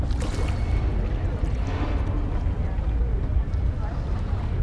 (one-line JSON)
{"title": "São Paulo, Portugal - Rio Tejo waterfront, Lisboa", "date": "2008-04-15 11:17:00", "description": "Rio Tejo waterfront, Lisboa. [I used an MD recorder with binaural microphones Soundman OKM II AVPOP A3]", "latitude": "38.71", "longitude": "-9.15", "altitude": "5", "timezone": "Europe/Lisbon"}